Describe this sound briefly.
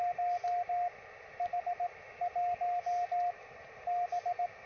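Morse code (CW) tones from a portable QRP HF transceiver.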